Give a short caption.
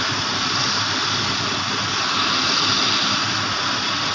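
Heavy diesel engine noise running steadily, growing gradually louder as a loaded logging truck comes down the dirt road toward the microphone.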